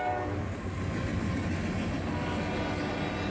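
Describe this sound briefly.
Freight locomotive air horn sounding several blasts at a grade crossing.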